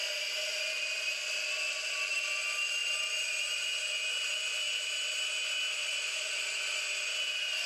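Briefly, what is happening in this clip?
A train of 3D-printed plastic gears spinning at tens of thousands of rpm in a water-filled sealed housing: a loud, steady, high-pitched whine made of several tones at once, mixed with water churning. The pitch creeps slowly upward as the drive is turned up.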